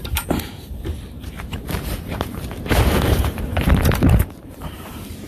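A metal gate latch clicks a couple of times, then footsteps on wooden deck boards, with heavier low thumps and rustling about three to four seconds in.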